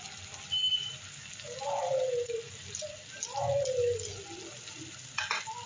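Oil sizzling in a kadai under freshly added mustard paste and spices, over onion and tomato. Twice a falling, voice-like sound rises above the sizzle, and a few light clicks come near the end.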